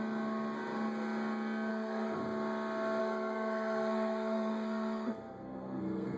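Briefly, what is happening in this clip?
Distorted electric guitar holding a droning chord with no drums.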